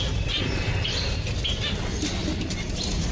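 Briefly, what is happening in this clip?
Aviary birds chirping: short, high chirps scattered through, over a low background rumble.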